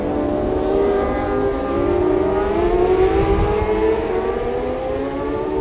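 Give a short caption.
Engines of 600cc supersport racing motorcycles at high revs.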